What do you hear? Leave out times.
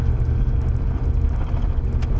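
Steady low rumble of a GMC with a Chevrolet 305 small-block V8 driving at an even pace, engine and road noise heard from inside the cab.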